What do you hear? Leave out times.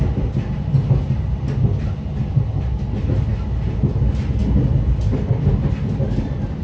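Train running on rails: a steady low rumble with scattered clicks and knocks from the wheels and carriages.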